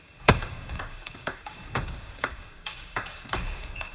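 Table tennis rally: the ball clicking off the rackets and the table, opening with the serve. The first click, about half a second in, is the loudest, and about a dozen quick ticks follow at an uneven pace.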